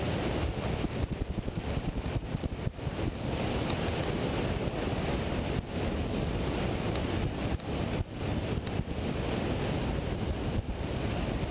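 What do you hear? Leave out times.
Loud, constant wind buffeting on the microphone of a camera on a moving motorcycle, with the vehicle running underneath the noise.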